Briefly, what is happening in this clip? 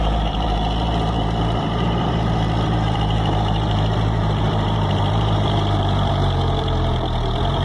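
Backhoe loader's diesel engine running steadily while the machine pushes soil with its front bucket.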